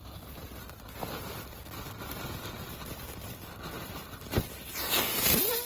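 Dancing butterfly firework fountain burning with a steady spraying hiss, a sharp pop about four seconds in, then a louder surge of hissing and crackling as it spews smoke and sparks. Brief whistling tones falling in pitch near the end.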